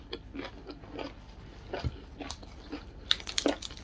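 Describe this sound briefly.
A person chewing and crunching food: grilled prawns and green papaya salad eaten by hand, heard as soft, irregular wet clicks and crackles of the mouthfuls.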